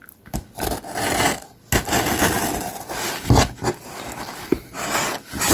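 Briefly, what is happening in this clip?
Scissors slicing through packing tape along the seams of a cardboard box, with the tape tearing and the cardboard scraping and rustling as the box is turned, in irregular bursts.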